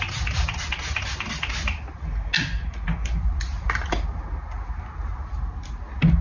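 Setting spray (Milani Make It Last Original) misted onto the face from a pump bottle: a rapid run of hissy pumps, about five a second, for about two seconds. Then a few scattered clicks and a louder knock near the end.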